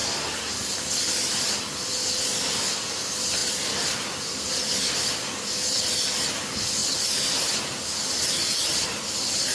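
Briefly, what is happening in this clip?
Victor V9 600 W commercial bagged vacuum cleaner running steadily with a constant whine.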